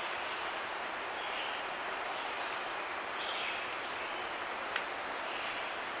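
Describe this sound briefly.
Crickets calling in a steady, continuous high-pitched chorus, with faint scattered softer chirps underneath.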